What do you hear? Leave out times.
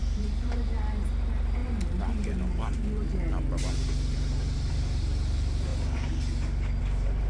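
Diesel bus engine idling with a steady low drone.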